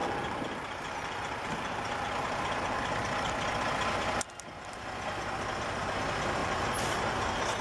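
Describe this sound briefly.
A 1999 Peterbilt 377 semi truck's Detroit Diesel Series 60 12.7-litre inline-six diesel running steadily.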